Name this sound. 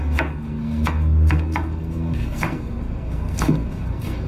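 knife chopping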